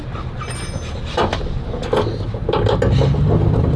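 Scattered clicks and clanks of metal parts and tools being handled on a pickup's stripped front end, with a few sharper knocks near the end. A low vehicle engine hum comes in about halfway.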